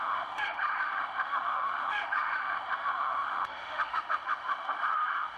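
A man laughing and shouting excitedly over a cheering stadium crowd, on old game-film sound. Near the end comes a quick run of laughs.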